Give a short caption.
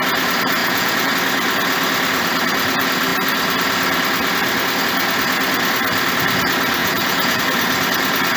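Travel lift engine idling steadily. A few low thumps break in.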